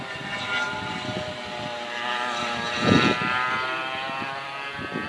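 A racing go-kart engine running on the track at a distance, its pitch rising and then falling as it revs through the laps. There is a brief low thump about three seconds in.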